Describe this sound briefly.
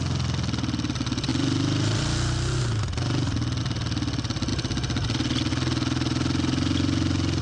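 Yamaha Raptor 700R sport quad's single-cylinder four-stroke engine with an aftermarket Monster exhaust, running loudly as it is ridden, its pitch rising and falling with the throttle, heard from a camera mounted on the machine.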